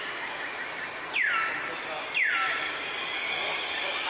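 Two short, high calls about a second apart, each sliding steeply down in pitch, over a steady high drone of insects.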